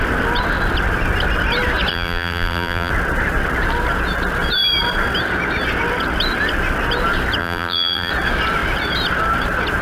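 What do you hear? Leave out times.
Geese honking repeatedly in the background.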